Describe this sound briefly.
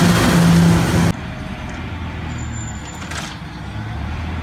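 Garbage truck running at the curb with repeated sharp clanks and knocks, the sound of its Curotto Can automated arm handling carts.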